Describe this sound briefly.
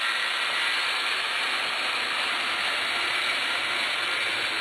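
Model trains running on layout track.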